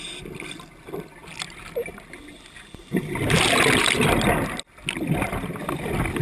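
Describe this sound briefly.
Scuba diver breathing through a regulator underwater.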